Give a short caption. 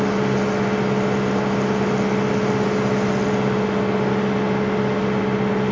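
Tractor engine running steadily under load, heard from inside the cab, as it powers a grain bag extractor unloading barley into a chaser bin.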